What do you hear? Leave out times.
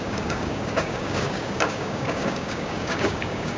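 Felt-tip pen writing on paper: faint, irregular little scratches and taps as the letters are formed, over a low hiss.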